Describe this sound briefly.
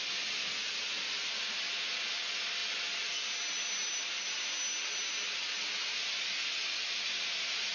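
CNC machining center's spindle cutting grooves into sheet stock.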